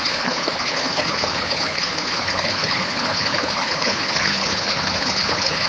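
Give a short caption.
Water flowing and babbling through the rice-paddy irrigation, a steady rushing hiss that holds throughout.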